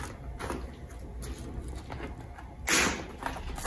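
A plastic zip tie on the bike frame's cardboard packaging cut with hand cutters: one sharp snap about three seconds in, after faint handling noise.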